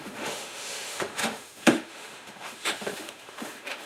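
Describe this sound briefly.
A cardboard shipping carton being handled and unpacked: flaps knocking and scraping, with rubbing and crinkling of foam and plastic packing as panels are slid out.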